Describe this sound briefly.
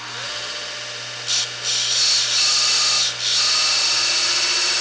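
JET bench belt sander running with a steady motor hum.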